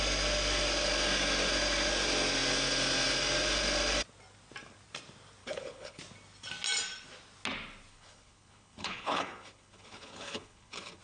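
Bench grinder running with a metal part held against its wheel, a steady grinding noise with a whine, which stops abruptly about four seconds in. After that come quieter workshop handling sounds: scattered knocks, clicks and scrapes.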